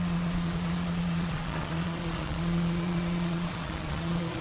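Concrete mixer truck and concrete vibrator running during a concrete pour: a steady mechanical hum over a low rumble.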